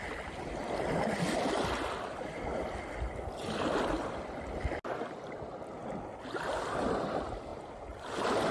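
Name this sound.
ocean waves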